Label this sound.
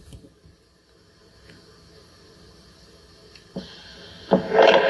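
cassette recorder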